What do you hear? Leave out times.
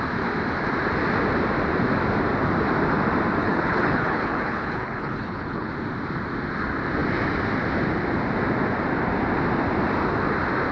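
Ocean surf breaking and washing up a sandy beach.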